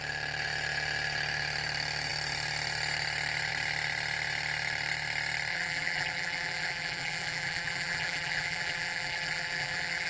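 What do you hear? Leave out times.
Sunnytech model Stirling engine running steadily on its alcohol lamp, the flywheel and pistons whirring with a constant whine, while it belt-drives a small motor used as a generator.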